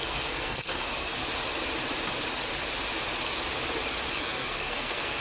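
Steady hiss of background noise in a shop, with one sharp click about half a second in and a faint tick a little later.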